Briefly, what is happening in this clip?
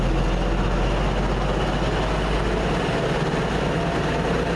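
Diesel train engines running steadily.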